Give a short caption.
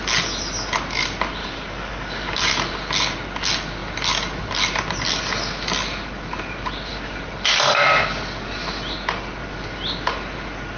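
Ratchet wrench clicking in short strokes, loosening the 12 mm oil drain bolt of a Yamaha F4A four-stroke outboard.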